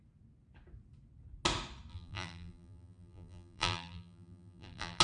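Kitchen knife chopping a bar of dark chocolate into small pieces on a cutting board: about five sharp, irregular knocks as the blade cracks through the chocolate and strikes the board, the loudest about one and a half seconds in and near the end.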